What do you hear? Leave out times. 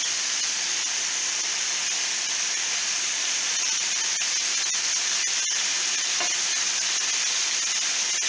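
Chicken pieces frying in oil in a skillet: a steady, even sizzle, with a few light clicks as metal tongs turn the pieces.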